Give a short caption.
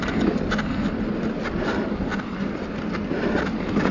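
Felt Decree 3 mountain bike rolling down a dry dirt singletrack.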